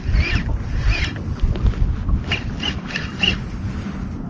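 Wind buffeting the microphone on open water, with a scatter of short, faint squeaks.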